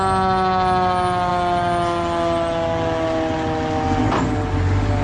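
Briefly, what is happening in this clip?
Fire engine's siren winding down, its tone falling slowly and steadily as it fades.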